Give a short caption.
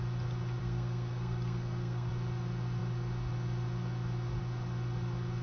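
Steady low electrical hum with a constant background hiss, unchanging throughout, with no other sound standing out.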